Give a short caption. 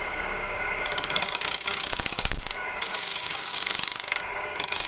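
Wood lathe running with a turning gouge cutting into a spinning, out-of-round wood blank: a rough, scraping cut over the motor's steady hum, broken by short pauses as the blank is trued round.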